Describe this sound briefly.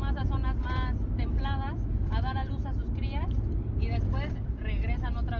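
A woman speaking Spanish over the steady low rumble of a moving vehicle, heard from inside the cabin.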